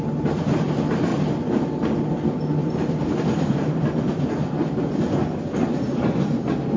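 Moving trolleybus heard from inside the cabin: steady running noise and a low hum, with frequent irregular rattles and knocks from the body and fittings.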